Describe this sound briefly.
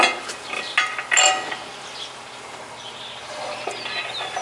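Light metal clinks and rattles of steel nuts and washers being handled and run onto a tractor wheel eccentric's bolts by hand.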